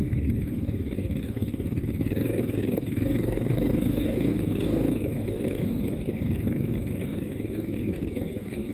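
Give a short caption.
Steady low rumble of a vehicle riding over a rough dirt track, heard from on board, with rattling from the bumps.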